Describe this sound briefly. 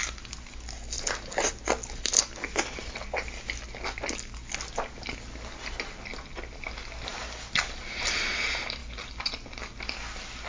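Close-up mouth sounds of eating birria tacos: crunchy bites and wet chewing, with many small clicks and crackles.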